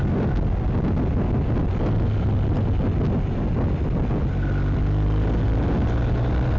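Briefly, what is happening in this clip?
Wind buffeting the microphone of a motorcycle-mounted camera at road speed, with the motorcycle's engine running underneath.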